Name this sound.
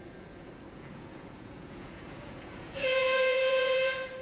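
steam whistle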